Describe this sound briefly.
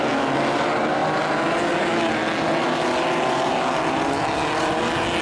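Engines of several Super 1600 class off-road race buggies running hard on a dirt course. Several engine notes overlap and rise and fall in pitch as the cars accelerate, brake and pass.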